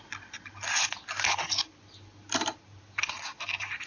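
Small cardboard product box handled in the fingers and its end flap pried open: a few short papery scrapes and rustles, with one sharp click about one and a half seconds in.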